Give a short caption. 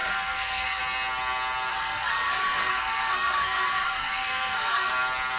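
Corded electric hair clippers buzzing steadily while cutting hair, the pitch wavering slightly in places.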